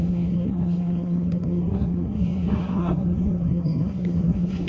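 A puppy gives one short, quavering whine about three seconds in, over a steady low hum.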